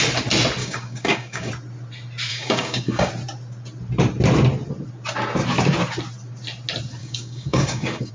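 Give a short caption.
Bursts of sharp metallic clicks and clacks from a Daniel Defense Delta 5 bolt-action rifle: the bolt and trigger are worked while the trigger pull is measured with a trigger-pull gauge.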